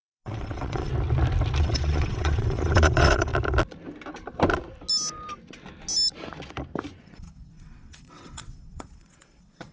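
Wind buffeting an action camera's microphone for about three seconds. It gives way to a few sharp clicks and knocks, two short high chirps, and then quieter scattered clicks as cycling gear is handled.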